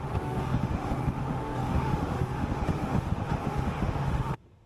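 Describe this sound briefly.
Bass boat running at speed on open water: the steady drone of its outboard motor with a high, slightly wavering whine, over rushing wind and water.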